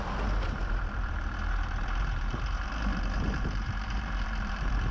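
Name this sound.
vehicle engine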